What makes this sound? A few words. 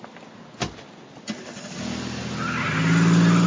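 car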